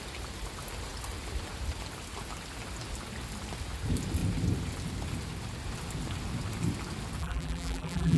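Steady heavy rain falling, with low rumbles of thunder rolling in about four seconds in and again near the end.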